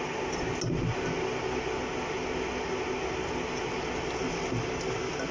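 Wooden spoon stirring thick dal and spinach in a saucepan, with a sharp knock of the spoon against the pan about a second in and a lighter one near the end, over a steady low hum.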